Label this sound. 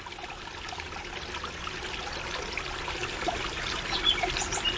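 stream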